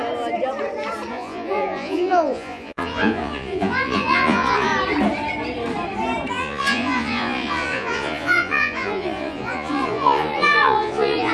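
Many children's voices chattering and talking over one another, with no single clear speaker; the sound breaks off abruptly for an instant about two and a half seconds in, then carries on.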